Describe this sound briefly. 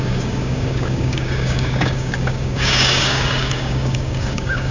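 Birds chirping in short calls, several in quick pairs, over a steady low hum.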